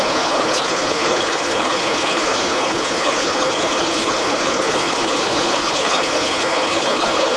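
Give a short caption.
Automatic two-colour glass cup screen printing machine running: a loud, steady mechanical hum with steady tones in it and faint clicks now and then from its moving parts.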